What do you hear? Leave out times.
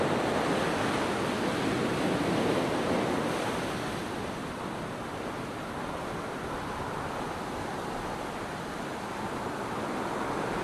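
Ocean surf breaking and washing up a sandy beach.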